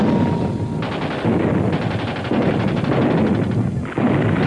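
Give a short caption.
Battle sounds: continuous gunfire, including machine-gun bursts, mixed with explosions.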